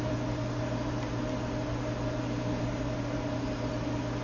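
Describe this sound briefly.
Steady mechanical hum with a low drone and a few steady higher tones under a light hiss.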